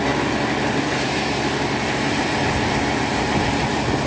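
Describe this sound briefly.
Log band sawmill running steadily.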